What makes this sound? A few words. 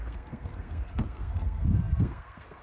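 wind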